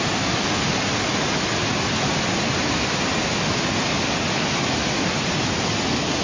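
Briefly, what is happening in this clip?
Waterfall pouring into a rocky pool: a steady, dense rushing of falling water.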